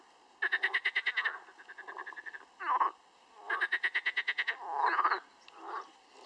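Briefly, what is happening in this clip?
A chorus of European green frogs (water frogs) croaking: rapid rattling calls, some of them cackling like laughter.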